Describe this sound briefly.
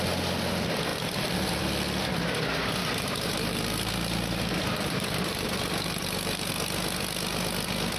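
Rolls-Royce Merlin V12 aero engine running on a test stand through a Beaufighter IIF-type exhaust manifold, which cuts out much of the high frequency and makes it much quieter than a standard Merlin. The engine speed steps up and down several times as the throttle is worked.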